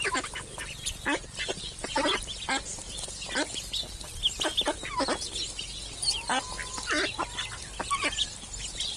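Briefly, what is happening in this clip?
Ducklings peeping and ducks feeding on scattered grain, with an irregular patter of short sharp pecks on the ground.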